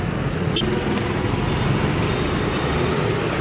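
Steady road traffic noise, with a single sharp click about half a second in.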